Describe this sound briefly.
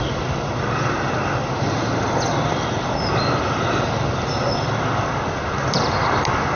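Small birds chirping again and again over a steady low hiss and rumble of open-air ambience.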